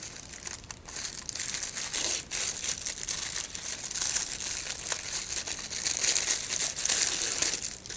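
Tissue paper being crinkled and rustled by hands as it is unwrapped from around a model train locomotive. The rustling is continuous and grows louder in the second half.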